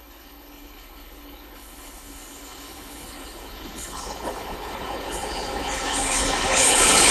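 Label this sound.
diesel locomotive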